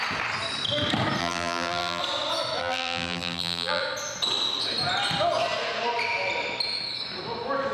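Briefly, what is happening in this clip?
Basketball game in a gymnasium: a ball bouncing on the hardwood floor as players dribble, with voices throughout and the echo of a large hall.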